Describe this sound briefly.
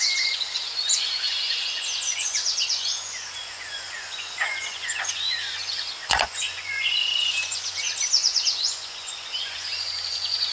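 Birds chirping and trilling: many short, high calls.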